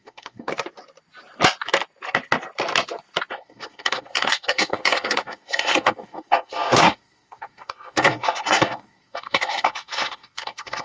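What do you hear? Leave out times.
Retail case packaging being opened by hand: a stiff clear plastic tray and cardboard backing crackling, clicking and rustling in irregular bursts, with a few sharp snaps.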